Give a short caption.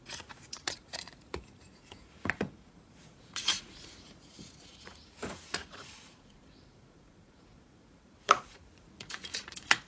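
A screwdriver and small metal parts of a Shimano Calcutta Conquest 400 baitcasting reel clicking and clinking during reassembly: scattered sharp clicks and short runs of light taps.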